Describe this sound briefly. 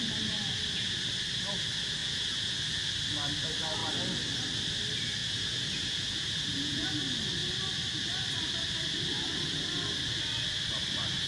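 Steady chorus of insects, a continuous high-pitched drone that does not break or change.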